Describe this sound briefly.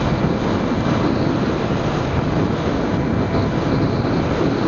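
Steady wind rush over the onboard camera's microphone of an EasyStar 2 foam RC plane in flight.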